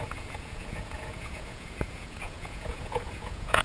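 Two dogs, a Shetland sheepdog and a Rhodesian ridgeback, scuffling at play on carpet: faint soft shuffling and body-contact noises, with a faint click about two seconds in and a sharper click just before the end.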